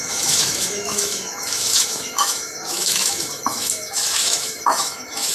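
A hand mixing and squeezing chopped onion, tomato, green chili and spice powders in a glass bowl: soft irregular rustling and squishing with scattered light clicks, one sharper click about four and a half seconds in.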